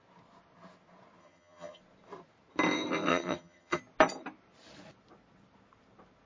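Long metal splicing fid set down on a wooden table: it rings and clatters for under a second, then gives two sharp knocks. Quieter rustling of rope being handled comes before and after.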